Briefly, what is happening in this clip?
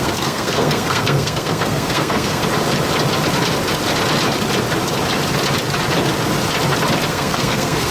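Heavy wind-driven rain and strong wind in a severe thunderstorm, winds estimated at around 70 mph.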